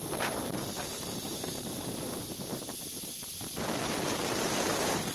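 Wind rushing and buffeting on the microphone during a zip wire ride, growing louder for about a second and a half a little past the middle.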